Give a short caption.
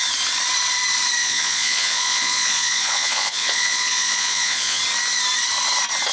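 Small electric gear motors of a 3D-printed Klann-linkage walking robot running steadily, a high even whine through its plastic gear train, with a few light knocks from the legs.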